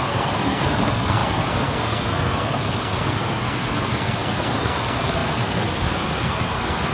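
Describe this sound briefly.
Steady rush of water running over the rocks of a shallow forest stream, an even hiss with no break.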